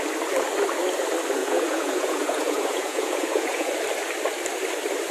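Shallow stream water running over rocks, a steady rush of splashing and trickling.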